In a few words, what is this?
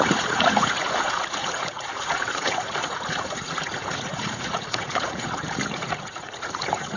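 water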